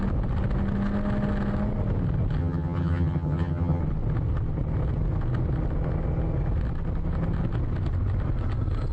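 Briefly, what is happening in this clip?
Car engine and road noise from a moving vehicle, heard from inside.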